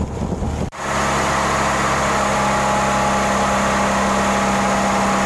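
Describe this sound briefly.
Wind and water rushing along a wooden boat's hull under way.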